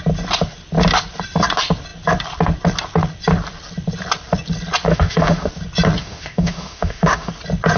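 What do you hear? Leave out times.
Hands kneading and pressing a stiff, crumbly dough of fava bean protein flour and coconut paste in a stainless steel bowl.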